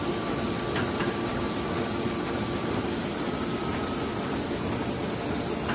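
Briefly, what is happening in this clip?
Offset printing press machinery running: a steady mechanical running noise with a faint high whine over it.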